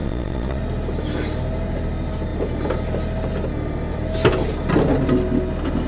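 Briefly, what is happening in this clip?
Kioti DK6010 tractor's diesel engine running steadily while its Kioti KB2485 backhoe digs, with a hydraulic whine that comes and goes as the controls are worked. Scattered sharp knocks and scrapes of the steel bucket against rock and roots.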